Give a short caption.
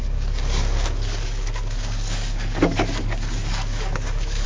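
Rigid foam insulation boards being handled and set against a concrete foundation wall.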